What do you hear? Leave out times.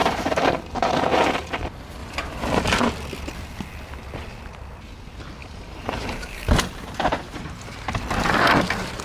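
Mountain bike ridden over loose gravel and rocky dirt trail: tyres crunching and the bike rattling in several short rough bursts.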